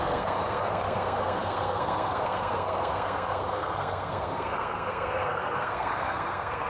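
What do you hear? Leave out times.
John Deere X9 1100 combine harvesting corn with a tractor and grain cart running beside it: a steady low machinery rumble.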